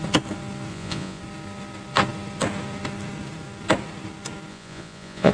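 A few short, sharp clicks about every second and a half, the loudest about two seconds in, from a screwdriver and wire working the plastic screw terminals of a DIN-rail relay base; between the clicks it is near silent.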